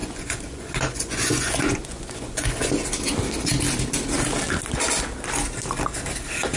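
Light, irregular clicking and tapping of small wooden model-kit pieces being handled and fitted together.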